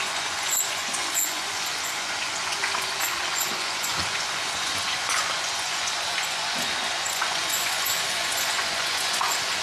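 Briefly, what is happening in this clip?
Potato sticks sizzling as they deep-fry in hot refined oil in a kadhai, the sizzle growing gradually louder as more potatoes go in. A few light clicks of a utensil against the pan sound now and then.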